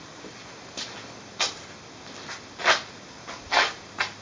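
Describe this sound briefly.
Footsteps on a concrete pad.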